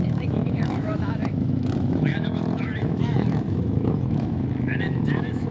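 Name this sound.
motorcycle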